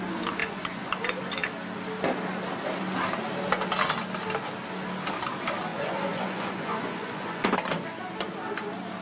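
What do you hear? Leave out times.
Chopped green onion and other ingredients sizzling in hot oil and sauce in a nonstick frying pan.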